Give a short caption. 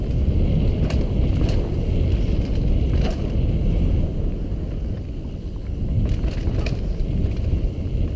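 Mountain bike riding fast down dirt singletrack: a steady low rumble of tyres on dirt and wind on the action camera's microphone.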